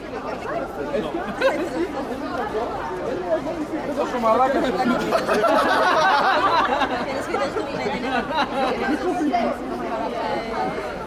Brussels, Manneken Pis - drukte op straat @ Manneke Pis